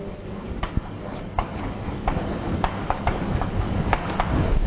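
Chalk writing on a blackboard: a string of short taps and scrapes as the words are written, over a low rumble that grows louder toward the end.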